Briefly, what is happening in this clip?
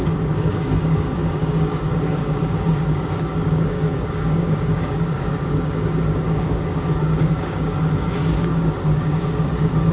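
Small fan motor humming steadily.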